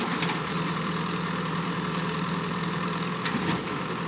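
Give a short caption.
Diesel engine of a JCB backhoe loader running steadily, with a few sharp clicks or knocks scattered through.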